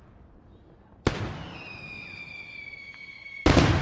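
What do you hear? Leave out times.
Aerial fireworks shells bursting with sharp bangs that echo and die away.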